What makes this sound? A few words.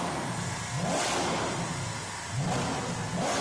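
car engine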